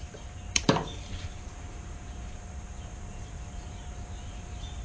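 Two sharp clicks close together about half a second in, from zip ties being tightened and trimmed with side cutters, over a faint steady hum.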